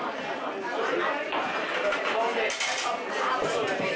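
Indistinct background chatter with a few sharp clinks of hard objects knocking together, spread through the middle and latter part.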